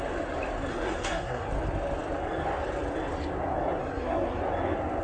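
Compact utility tractor's engine running steadily as it drives along, heard as a continuous low rumble.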